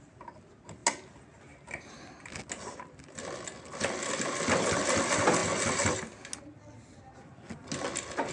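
Sewing machine stitching pleated fabric in two short runs, the first about three and a half seconds in and the second starting near the end, with a few light clicks before the first run.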